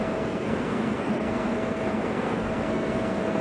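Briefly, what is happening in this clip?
Steady rush of wind and the motor and propeller of a model flying wing in flight, heard from the onboard camera.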